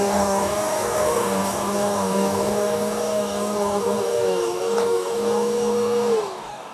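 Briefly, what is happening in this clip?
Dirt Devil upright vacuum cleaner running, with a steady motor hum whose pitch shifts as it is pushed over shredded paper on carpet.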